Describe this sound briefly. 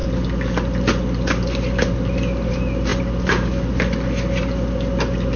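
Small tabletop water fountain dripping and trickling faintly.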